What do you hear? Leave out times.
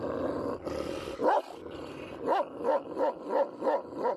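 Kangal shepherd dogs in an aggressive standoff.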